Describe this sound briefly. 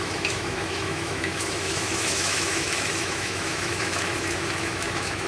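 Batter-coated chicken pieces deep-frying in hot oil in a steel pot: a steady, dense sizzle full of fine crackles.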